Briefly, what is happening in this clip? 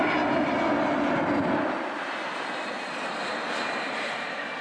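Airbus A300-600 freighter's two turbofan engines on landing approach, passing close.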